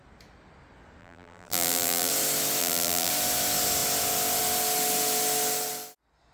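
A loud pressurized spray hiss with a steady machine hum under it, typical of car-wash spraying equipment. It starts suddenly just under two seconds in and cuts off abruptly about four seconds later.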